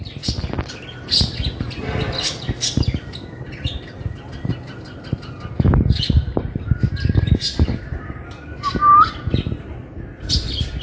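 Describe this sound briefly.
Caged aviary birds, lovebirds among them, chirping in many short, sharp calls throughout.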